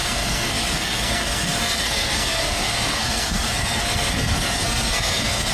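Truck-mounted crane's diesel engine running steadily, with a few low thumps about three and a half to four and a half seconds in.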